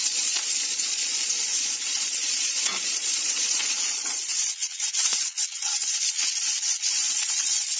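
Chopped onion and green chilli sizzling in a little hot oil in a nonstick frying pan as they are sautéed and stirred with a wooden spatula, with a couple of light knocks of the spatula against the pan.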